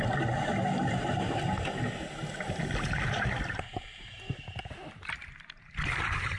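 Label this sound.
scuba bubbles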